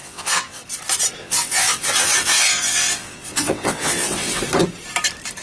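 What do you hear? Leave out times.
Sheet-metal clinks, scrapes and knocks as the chassis of a Heathkit GD-1B grid dip meter is slid out of its metal case and both are set down. The clicks are irregular.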